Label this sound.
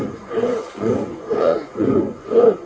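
crowd chanting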